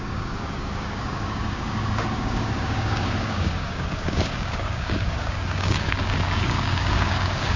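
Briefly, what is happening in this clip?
Pickup truck towing a trailer loaded with a mini excavator drives up.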